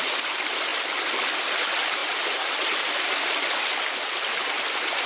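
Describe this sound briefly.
Steady, even rushing of running water, with no deep rumble and no separate splashes or clicks.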